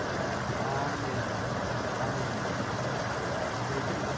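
Steady rush of a shallow mountain stream pouring over a low rocky cascade close by, an even unbroken splashing hiss.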